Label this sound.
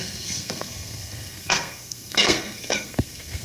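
frying pan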